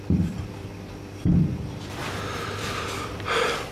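Two sharp knocks, the second louder, as a homemade measuring tool's welded square steel-tube slider is handled, then a soft breathy hiss that swells near the end.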